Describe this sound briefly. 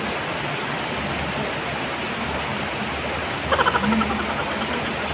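Steady rain falling, an even hiss.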